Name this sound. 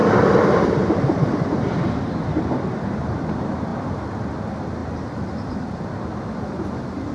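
train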